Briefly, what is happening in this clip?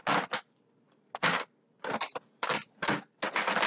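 Cooked crab leg shells being cracked and snapped apart by hand close to the microphone: a string of sharp cracks in irregular clusters.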